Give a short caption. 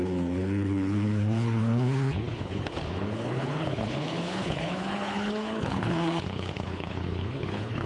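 Rally cars driven hard on gravel stages, one after another. Their engines rev up and drop repeatedly through gear changes and corners as they pass, with tyre and gravel noise. The sound cuts abruptly from one car to the next several times.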